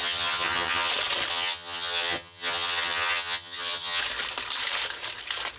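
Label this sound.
paper wrapper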